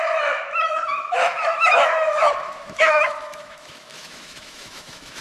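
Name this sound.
dog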